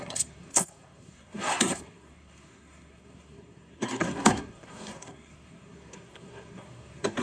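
Tools and hard plastic tool cases being knocked and shifted in a toolbox drawer: a few sharp clicks, then three bouts of clattering handling noise.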